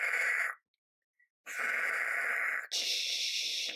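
A man making rocket-launch whooshing noises with his mouth. There are two breathy hisses of about a second each, then a thinner, higher hiss near the end.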